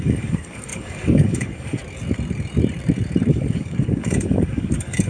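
Wind buffeting the microphone as it moves along, an uneven low rumble that swells and drops, with faint scattered clicks.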